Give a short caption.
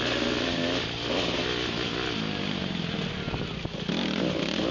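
Motocross bike engine revving hard and dropping back again and again as it is ridden around a dirt track, the pitch climbing and falling with each gear and throttle change.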